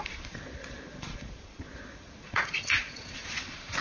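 Domestic cat making short chirping mews: a couple of faint ones early on, then two louder ones close together about two and a half seconds in.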